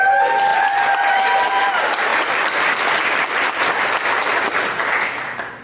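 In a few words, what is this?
audience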